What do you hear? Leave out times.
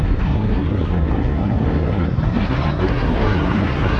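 Light high-wing propeller plane's engine and propeller running steadily in flight, with heavy wind rush over the wing-mounted microphone.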